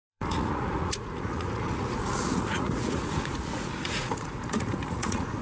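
Light clicks and rustling of a person climbing into a car's back seat through the open rear door, over a steady background hiss. The sound cuts out for a moment right at the start.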